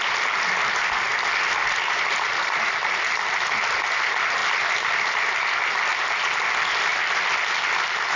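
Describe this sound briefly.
Audience applauding steadily for about half a minute.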